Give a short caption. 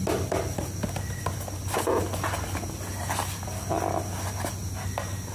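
Hard plastic toy iron handled and turned over in the hands: scattered sharp clicks and taps of plastic, some in quick runs of three or four, with soft rubbing between, over a faint steady hum.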